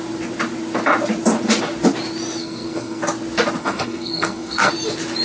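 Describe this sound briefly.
Scattered clicks and knocks from LED flood lights and their hardware being handled and fitted onto an aluminium light bar.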